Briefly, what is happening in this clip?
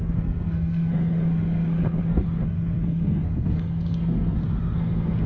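Towing motorboat's engine droning steadily, with wind buffeting the microphone and the rush of water in the wake as the inflatable is pulled at speed.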